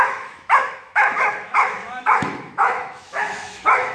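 Young German Shepherd barking over and over, about nine sharp barks at a steady pace of roughly two a second, while straining on its leash.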